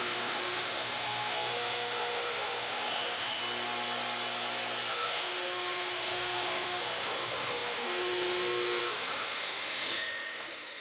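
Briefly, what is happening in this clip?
Festool TS75 plunge-cut track saw cutting through a wooden board: a steady motor whine under the blade's sawing noise.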